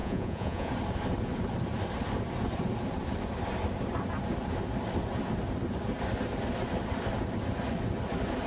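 Class 421 (3-CIG) slam-door electric train running at speed, heard from an open window: a steady rumble of wheels on rails with clattering over the rail joints, and wind on the microphone.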